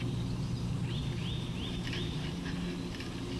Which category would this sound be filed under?
Soundscapes > Nature